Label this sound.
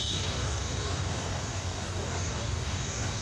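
background noise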